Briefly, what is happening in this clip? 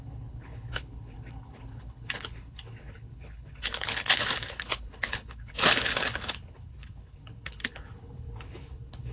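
Fried cheese curds being chewed with crunching.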